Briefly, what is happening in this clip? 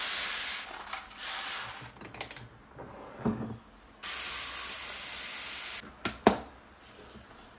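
Kitchen things being handled: several sharp clinks and knocks of dishes and containers being set down.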